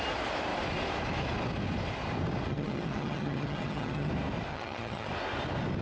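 Double-stack intermodal container cars of a CSX freight train rolling past, their wheels running on the rails with a steady rumble that swells and eases.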